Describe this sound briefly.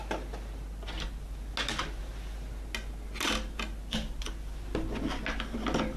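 Plastic CD jewel case being handled: a disc pressed down onto the case's centre hub and the case shut, giving a run of sharp plastic clicks and clacks with soft rubbing between them.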